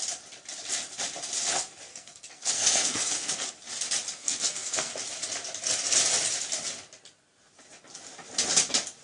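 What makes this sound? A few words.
bag rustling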